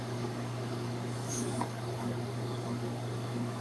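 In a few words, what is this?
room tone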